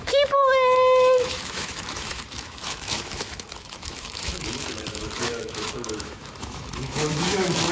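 Thin clear plastic bag crinkling and rustling as a backpack is pulled out of it and handled.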